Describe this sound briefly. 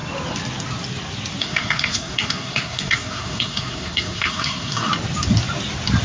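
Dry breadcrumbs crunching and rustling as hands press and turn a raw chicken wing in them.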